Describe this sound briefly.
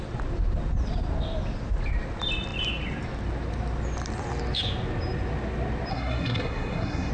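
Small birds chirping in short quick runs of high notes, several times over, above a low steady outdoor rumble.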